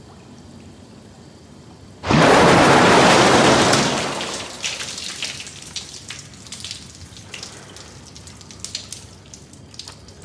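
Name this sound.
water splash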